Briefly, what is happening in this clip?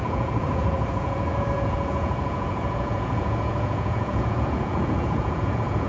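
Kintetsu 6020-series electric train running, with a steady rumble of wheels on the rails.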